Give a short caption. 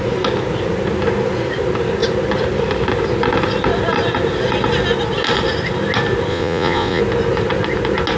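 Distant aerial fireworks going off: scattered sharp pops and cracks, about a dozen.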